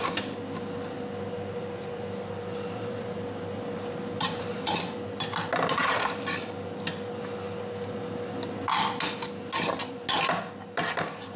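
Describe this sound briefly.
A metal serving utensil clinking and scraping against a stainless steel pot and pan as cooked rice is scooped across, in three bursts of clanks with quieter gaps between.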